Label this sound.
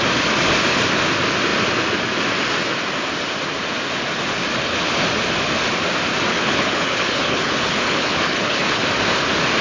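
ocean waves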